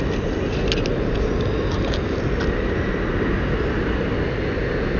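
Steady rumble of city traffic, with a few faint ticks in the first few seconds.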